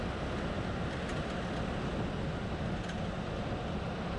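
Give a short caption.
A car driving steadily, its engine and tyre noise running as an even, unbroken rumble.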